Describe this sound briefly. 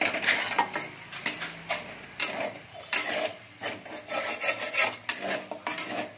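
Steel spatula scraping and stirring a thick spice masala around a metal kadai: a run of irregular scrapes against the pan.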